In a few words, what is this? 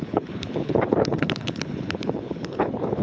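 wind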